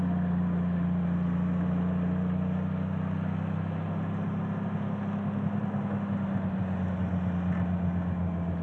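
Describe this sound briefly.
Old open-top Jeep's engine running under heavy load as it works through deep mud.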